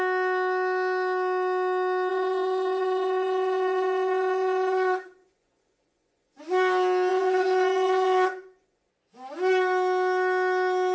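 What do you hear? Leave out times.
Shofar (ram's horn) blown.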